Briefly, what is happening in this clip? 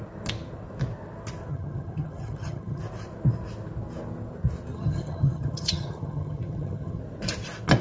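Broad-bladed kitchen knife slicing squid on a wooden cutting board: irregular taps and knocks of the blade against the wood.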